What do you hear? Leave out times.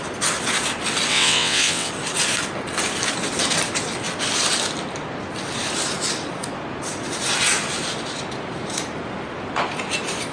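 Construction-paper leaf cut-outs rustling and crinkling as they are pulled apart and laid down on watercolor paper.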